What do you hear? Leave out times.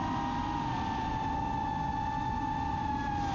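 FPV racing quadcopter's brushless motors and propellers whining steadily at high throttle over a rush of wind noise.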